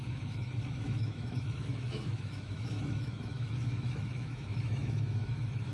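Soap-mixing machine's motor running with a steady low drone, churning a batch of dishwash-bar soap. A faint knock sounds about two seconds in.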